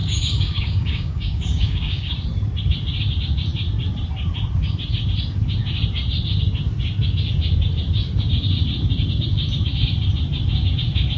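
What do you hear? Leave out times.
A steady, high-pitched chorus of forest insects buzzing without a break, over a low rumble.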